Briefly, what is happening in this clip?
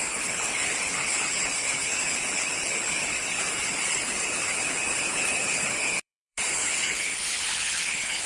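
Handheld electric angle grinder running at full speed against steel rebar, giving a steady high whine with a grinding hiss.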